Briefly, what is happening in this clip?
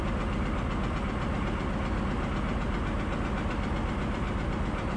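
Chevrolet Trailblazer engine idling, heard from inside the cab, just after firing up on a makeshift bucket fuel system. It has sat for about eight years and is on old recycled gasoline, and it runs a little rough.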